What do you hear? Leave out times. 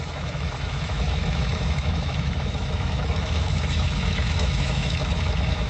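A deep rumble with a rushing hiss, played loud through an outdoor show sound system.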